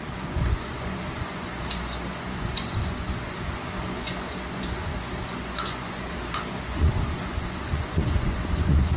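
Electric stand fan running steadily, with a handful of short crisp clicks as raw carrot slices are bitten and chewed.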